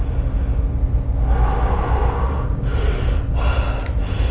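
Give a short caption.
A man's heavy breathing and gasps as he starts to cry.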